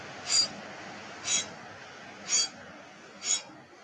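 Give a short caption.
Kapalbhati breathing.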